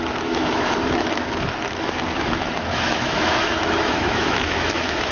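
Loud, steady aircraft engine noise from an airliner rolling out on a waterlogged runway after landing, with a turboprop's propellers turning close by, all over a constant hiss of heavy rain.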